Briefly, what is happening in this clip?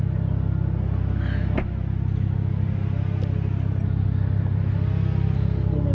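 A car engine idling close by, a steady low rumble.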